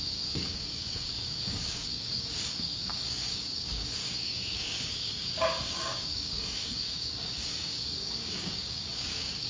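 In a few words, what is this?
insects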